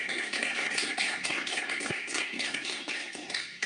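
A small audience applauding, many hands clapping out of step, dying away near the end.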